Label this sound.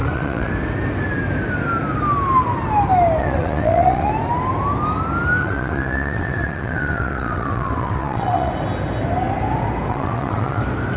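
siren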